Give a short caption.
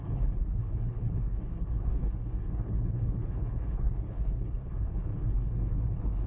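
Steady low rumble of a car on the move, heard from inside the cabin: engine and tyre noise on the road surface.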